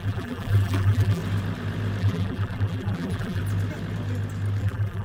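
Steady low machine hum, like idling engines, with a faint click about half a second in.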